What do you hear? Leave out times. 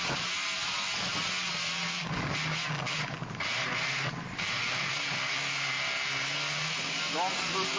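Folkrace car's engine heard from inside the cabin during a race heat, its pitch repeatedly rising and falling as the driver accelerates, lifts off and changes gear, over a steady hiss.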